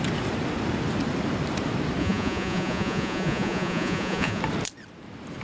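Steady rushing outdoor noise, most likely wind buffeting the microphone. Two sharp clicks come a little past halfway, and right after them the noise cuts out suddenly and then fades back in.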